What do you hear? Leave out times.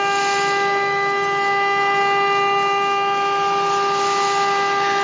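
A loud, steady droning tone held at one unchanging pitch throughout, with a buzzy edge and a few faint scrapes and taps over it.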